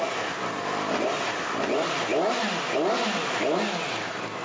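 2009 Yamaha YZF-R6's 600 cc inline-four running and revved in repeated quick throttle blips, the pitch rising and falling each time, through its titanium GP-mount exhaust.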